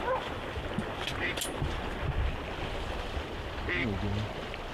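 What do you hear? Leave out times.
Geese honking.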